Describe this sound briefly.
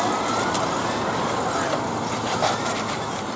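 Kyosho Fazer Mk2 1/10-scale electric RC touring cars racing on asphalt: a steady high motor whine that glides up and down with the throttle, over tyre noise.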